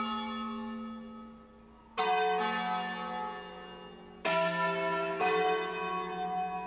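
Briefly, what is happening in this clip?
Ambrosian church bells, a ring of five tuned E, F♯, G♯, A and B, sounding one stroke at a time in an uneven, slow sequence, each stroke ringing on and dying away.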